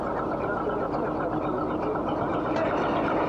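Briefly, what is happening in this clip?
A motor boat's engine running steadily in a dense, even drone.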